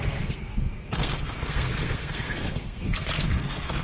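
Wind buffeting an action-camera microphone over the rumble of a downhill mountain bike's tyres rolling fast on a dirt trail. Sharp knocks of the bike rattling over bumps come about a second in and again a little after three seconds in.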